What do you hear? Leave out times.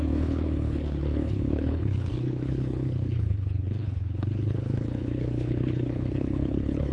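Kymco Maxxer quad's single-cylinder engine running as it is ridden over a rough trail, the throttle opening and easing off again and again.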